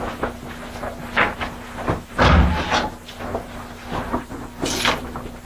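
Scattered light knocks, scrapes and rustles of someone handling papers and moving a chair at a desk, the loudest a thump about two and a half seconds in, over a faint steady hum.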